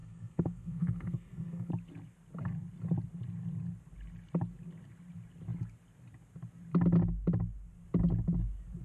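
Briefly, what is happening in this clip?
Double-bladed paddle strokes splashing, with choppy water slapping against the bow of a Trak kayak. Wind rumbles on the microphone throughout.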